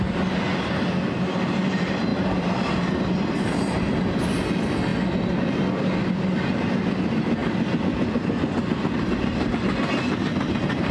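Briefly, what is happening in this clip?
Intermodal freight train of double-stack well cars rolling past: a steady, loud rumble and clatter of steel wheels on the rails.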